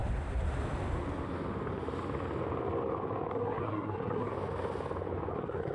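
Wind buffeting the microphone aboard a racing yacht, giving way about a second in to the steady, fast-pulsing sound of a helicopter flying low over the sea.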